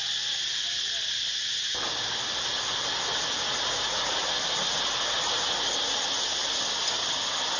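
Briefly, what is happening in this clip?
Steady, high-pitched insect chorus shrilling without a break over a faint hiss.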